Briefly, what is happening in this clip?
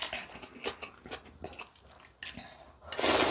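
Close-miked eating: chewing and crunching of kimchi and instant ramen noodles, with many small wet clicks.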